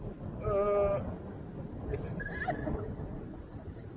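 A wicker toboggan's wooden runners scraping steadily down a tarmac road, with one drawn-out, wavering vocal cry about a second in and a shorter cry about halfway through.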